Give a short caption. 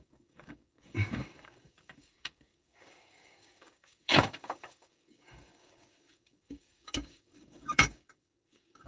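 Loose rocks in a stone-filled shaft being shifted and pulled out by hand, knocking and scraping against each other in irregular bursts, with a few sharper clacks.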